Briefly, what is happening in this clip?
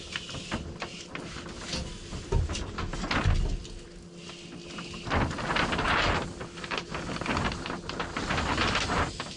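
Aluminium-foil vapour barrier crinkling and rustling as it is handled and taped along the ceiling seams, with irregular crackles and a few knocks. A faint steady hum runs underneath.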